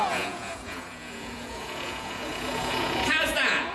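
Voices: a drawn-out exclamation falling away at the start, low crowd murmur, then a short higher call about three and a half seconds in.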